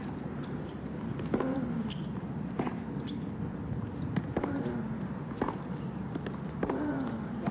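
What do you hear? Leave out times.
Tennis ball struck back and forth in a long baseline rally.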